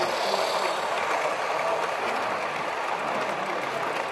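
Model railway train running on the layout: a steady mechanical whirr and rattle of its motor, gears and wheels on the track.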